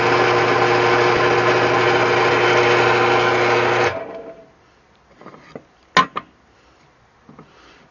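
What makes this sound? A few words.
drill press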